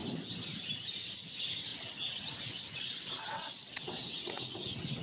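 A flock of budgerigars chattering and chirping, a continuous busy twittering of many birds at once.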